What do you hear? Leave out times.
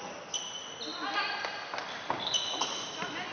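A basketball bouncing on a hardwood court, mixed with players' and spectators' voices calling out, echoing in a large gymnasium.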